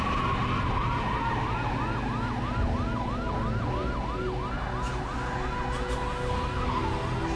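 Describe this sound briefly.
Emergency vehicle siren yelping.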